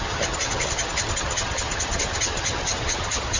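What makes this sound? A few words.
marker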